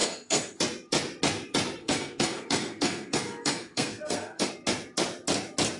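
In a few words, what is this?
hammer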